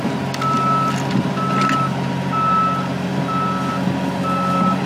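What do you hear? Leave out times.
Caterpillar 330D tracked excavator travelling on a steep slope.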